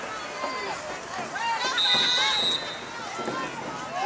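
Spectators shouting and calling out from the stands during a high school football play, with a high, steady whistle blast about two seconds in that lasts under a second.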